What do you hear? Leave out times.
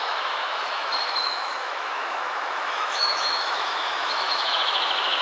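Steady background noise with birds chirping at intervals: short high whistles and a couple of quick twittering trills.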